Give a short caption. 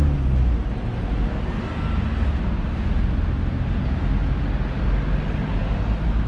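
Road traffic: vehicle engines humming over a steady low rumble.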